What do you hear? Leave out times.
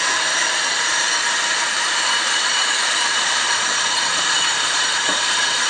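Steady rushing hiss of background shop noise, with faint high steady tones running through it.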